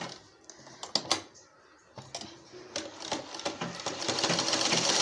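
Sewing machine stitching a strip of fabric: a few scattered clicks at first, then the stitching picks up and settles into a fast, even run from about four seconds in.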